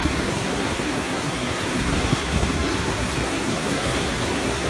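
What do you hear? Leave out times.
Fast-flowing muddy river rushing steadily: a constant, even noise of turbulent water, with a few brief louder moments.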